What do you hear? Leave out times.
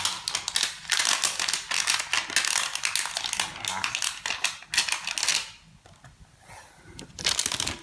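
Plastic protective sleeve on a new smartphone crinkling and crackling as it is handled and pulled off, in dense rapid crackles.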